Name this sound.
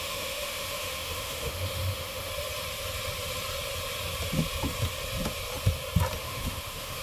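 honeycomb cutting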